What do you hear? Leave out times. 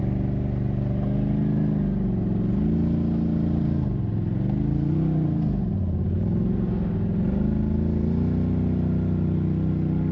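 Side-by-side UTV engine, heard from inside the cab. It runs at a steady low idle.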